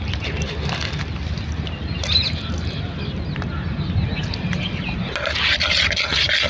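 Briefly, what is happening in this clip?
Flour, water, green chillies and coriander being mixed by hand into a batter in a steel pot.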